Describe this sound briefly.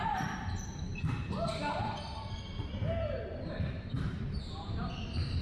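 Indoor volleyball rally in a large, echoing gym: the ball struck several times, sneakers squeaking on the hardwood floor, and players' short calls.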